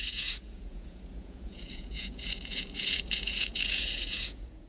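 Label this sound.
razor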